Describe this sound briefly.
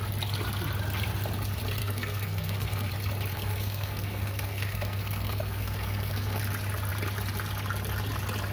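Water pouring from a PVC pipe into a pond, a steady splashing trickle onto the water surface, with a steady low hum underneath.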